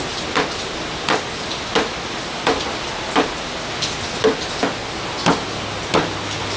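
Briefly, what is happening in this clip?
Hot oil sizzling steadily.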